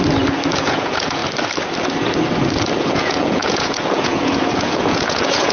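Outdoor city street ambience heard from a moving bicycle: steady background noise with many scattered sharp clicks, and one brief louder sound about five and a half seconds in.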